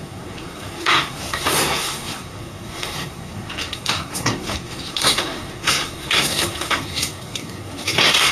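Irregular slaps, thumps and scuffs of a barefoot dancer's feet and body striking and brushing the floor and fittings of a tiled changing room, with a sharp knock about half a second in and another cluster of hits near the end.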